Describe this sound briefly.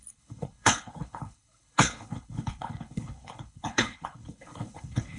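A dog's mouth noises close by: an irregular run of short wet smacks and clicks.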